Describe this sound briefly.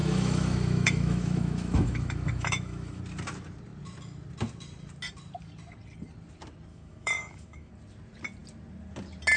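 Glasses, a glass jar and a metal spoon clinking and knocking while limes are squeezed in a hand press and a drink is stirred, in short sharp knocks scattered through.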